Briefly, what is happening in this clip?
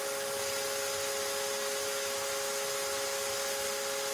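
Stepcraft M1000 CNC router's spindle running at constant speed with a steady whine that holds one pitch, engraving lettering into a wooden panel with an engraving bit.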